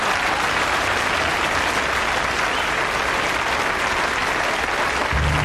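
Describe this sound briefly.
Live studio audience laughing and clapping: a loud burst that swells up and slowly dies away.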